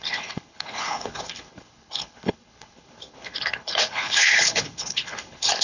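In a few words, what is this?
paper money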